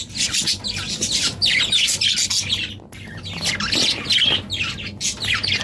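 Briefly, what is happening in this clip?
Budgerigars chattering and warbling: repeated bouts of fast, scratchy chirps with a few brief pauses.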